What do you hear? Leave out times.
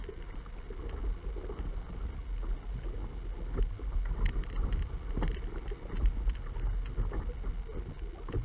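Water lapping and splashing against the bow of a small paddle craft under way, with scattered short knocks and splashes, over a low rumble of wind buffeting the microphone.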